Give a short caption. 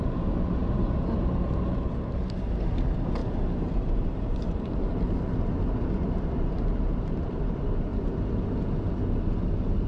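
A car driving along at a steady pace.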